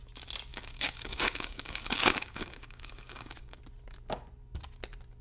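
A Topps Chrome trading-card pack's crimped wrapper being torn open and crinkled, loudest about two seconds in, then lighter rustles and clicks as the cards are slid out.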